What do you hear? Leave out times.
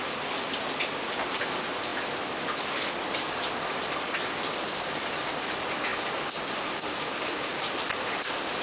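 Ice-coated trees after an ice storm.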